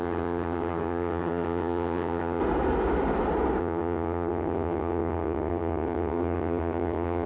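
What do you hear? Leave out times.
Jet airliner engines running loud.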